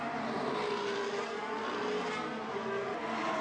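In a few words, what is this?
race car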